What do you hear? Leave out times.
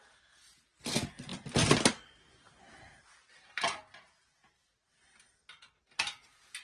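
Sheet-metal casing parts of a power supply being handled and set down: a handful of separate clanks and rattles at irregular intervals, with quiet gaps between.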